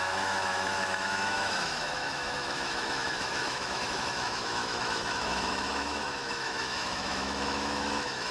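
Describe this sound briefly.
Honda Odyssey FL350R's single-cylinder four-stroke engine running under load, revving up and dropping back several times as the throttle is worked.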